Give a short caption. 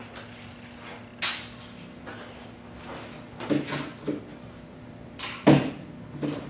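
Cordless drill driving a stainless steel bolt into aluminum square stock in short bursts, among knocks and clatter of metal parts being handled.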